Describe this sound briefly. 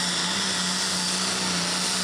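Turbocharged diesel engine of an International pulling tractor running flat out under load as it drags the weight sled. The steady engine note carries a strong high whine above it.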